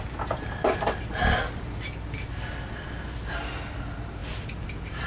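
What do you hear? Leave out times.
Steel socket-wrench parts (socket, swivel and extension) clinking and knocking together as they are handled, in scattered clinks with short metallic rings.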